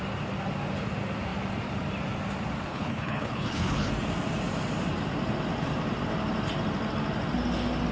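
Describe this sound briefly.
Engines of an asphalt paver and the tipper truck feeding it, running steadily.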